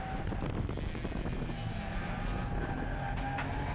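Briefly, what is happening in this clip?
Toyota Yaris D-4D turbodiesel race car's engine heard from inside the stripped cabin, its revs rising and falling through the gears as it laps. Its tyres squeal briefly in several corners.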